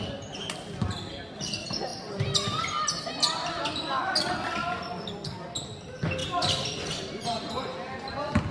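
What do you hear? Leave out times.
Basketball game in an echoing sports hall: a ball bouncing on the court, sneakers squeaking and indistinct shouts from players and spectators.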